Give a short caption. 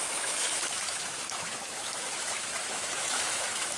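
Small waves lapping over the stones of a pebbly lakeshore in shallow water.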